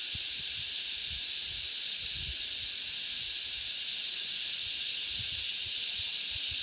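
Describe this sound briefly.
Cicadas in a loud, steady, unbroken high-pitched chorus.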